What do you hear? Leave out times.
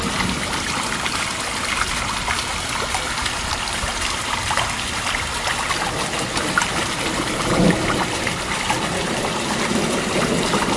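Steady heavy rain with water trickling and running.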